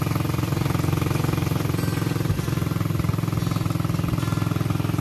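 A small engine running steadily at a constant, fast pulse.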